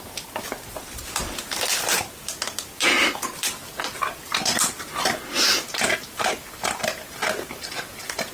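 A dog crunching and chewing small, firm beef chew-heart treats taken from a hand, with irregular crunches throughout.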